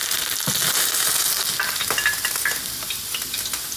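Hot oil sizzling and crackling on a freshly pan-fried rice ball, fading over the last second or so, with a few light clicks.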